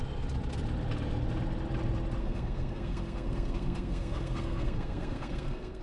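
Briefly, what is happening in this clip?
Steady engine and road rumble inside the cab of a Fiat Ducato van on the move.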